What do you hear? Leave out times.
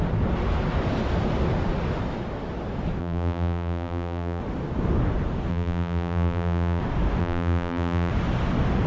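Pacific surf breaking and washing into a rocky cove: a continuous roar of churning water that swells louder now and then as bigger waves break.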